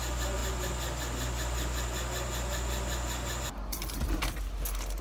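A steady mechanical hum with a thin high whine, which cuts off abruptly about two-thirds of the way through. After it come rustling and a few knocks of someone moving about inside a car.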